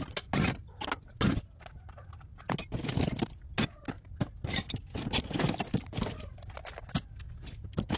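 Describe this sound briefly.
Irregular clinks, clicks and clatters of small metal scrap parts and wire being handled, cut and tossed into plastic tubs, with short quiet gaps between.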